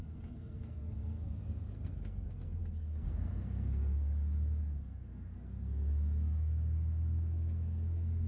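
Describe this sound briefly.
Scania N113 bus's rear-mounted 11-litre six-cylinder diesel and transmission running as it drives, heard from inside the passenger saloon.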